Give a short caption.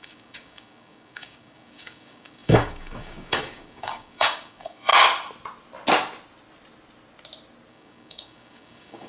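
Hands picking up and handling small card boxes and plastic trading-card holders.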